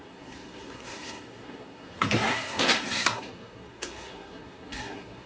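Metal ladle stirring a chickpea curry in a metal kadai, scraping and clinking against the pan for about a second near the middle, followed by a couple of single clinks.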